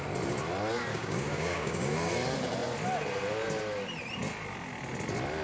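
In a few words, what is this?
dirt bike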